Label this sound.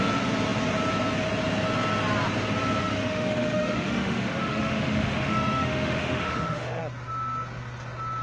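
reversing alarm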